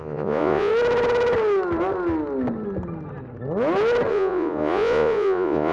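Motorcycle engine revved hard while standing still: the pitch climbs and holds at the top for about half a second, falls away, then is blipped up again about four more times in quick succession.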